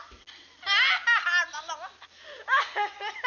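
Two women laughing hard in high-pitched fits, with a short lull a little past halfway.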